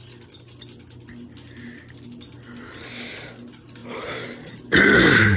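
Hampton Bay Gazebo II ceiling fan running in reverse on high speed: a steady low motor hum with a faint pulse about twice a second. About four and a half seconds in, a person makes a short, loud vocal sound that falls in pitch.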